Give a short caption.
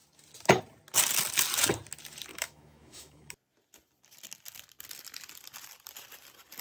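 A run of short kitchen handling sounds: rustling and crinkling of baking paper and plastic wrap, with a few sharp clicks early on and stretches of steady hiss.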